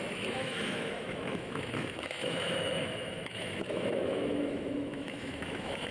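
Hockey skate blades scraping and carving on rink ice, a continuous gritty hiss broken by scattered sharp clacks.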